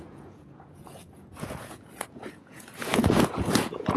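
Handling noise on a body-worn camera: faint rustling with a couple of light clicks, then louder irregular scuffing and knocks from footsteps and clothing rubbing the camera about three seconds in.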